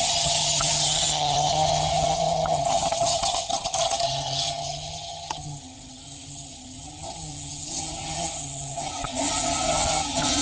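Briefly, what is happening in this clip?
Rally cars driven flat out through a tarmac hairpin. A Mitsubishi Lancer Evolution's turbocharged four-cylinder revs hard through the bend with tyre squeal.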